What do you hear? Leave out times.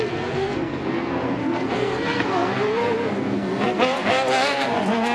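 Engines of racing UTVs (side-by-sides) revving up and down as they drive the dirt course, several overlapping engine notes rising and falling in pitch.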